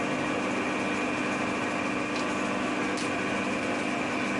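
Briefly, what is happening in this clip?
Metal lathe running: a steady mechanical hum carrying a few constant tones.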